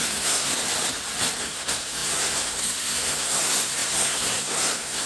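Thin plastic shopping bag rustling and crinkling continuously as items are pulled out of it, with many small crackles.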